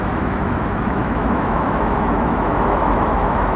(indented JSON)
{
  "title": "Limerick City, Co. Limerick, Ireland - Ted Russel Park",
  "date": "2014-07-18 13:44:00",
  "description": "road traffic noise from Condell Road, industrial noise from across River Shannon, birds",
  "latitude": "52.66",
  "longitude": "-8.66",
  "altitude": "5",
  "timezone": "Europe/Dublin"
}